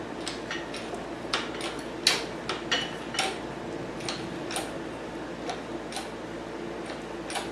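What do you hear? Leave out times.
Hand-pumped shop press being worked, with irregular sharp metallic clicks and ticks over a steady low hum, as the ram squeezes a motorcycle crankshaft flywheel onto its crank pin.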